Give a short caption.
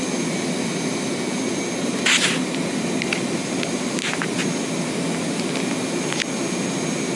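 Steady flight-deck noise of the Fokker 100 on approach: airflow and its two rear-mounted Rolls-Royce Tay turbofans.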